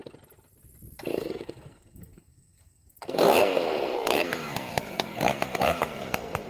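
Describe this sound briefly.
Stihl 041G gear-drive two-stroke chainsaw pull-started.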